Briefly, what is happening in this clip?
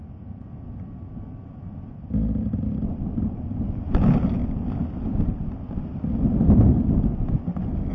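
Wind gusting over a tree-mounted nest-camera microphone.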